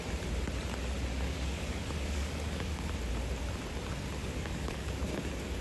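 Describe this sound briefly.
Steady rain falling on a river's surface, an even hiss scattered with many small separate drop hits.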